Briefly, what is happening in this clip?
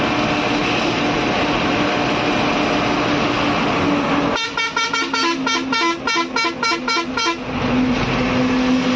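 Bus engine and road noise heard from inside the driver's cab while driving, a steady drone whose pitch sinks slowly.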